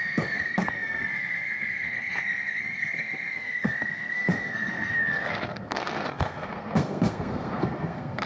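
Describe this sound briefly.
Aerial fireworks display.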